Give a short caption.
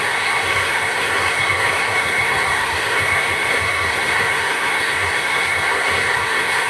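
ServoCity Super Duty SDA8-30 linear actuator's geared DC motor running steadily as the rod retracts, a constant whine.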